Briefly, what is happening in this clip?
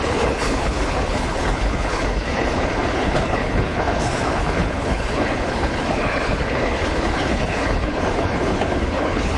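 A long freight train of autorack cars passing close at track speed, with a steady heavy rumble of wheels on rail. Over it come scattered sharp clanks and short high squeals, and a faint steady high whine.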